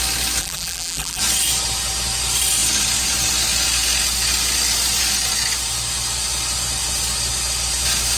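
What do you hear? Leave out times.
A power grinder running steadily, grinding the steel rails of a chainsaw bar square. A steady whine sits under a rasp of metal that swells and fades as the bar is worked against it.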